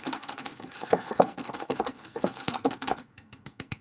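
Wire whisk beating thick batter in a stainless steel bowl, with the wires clicking and tapping rapidly and unevenly against the bowl as water is worked in. Near the end it thins to a few separate clicks.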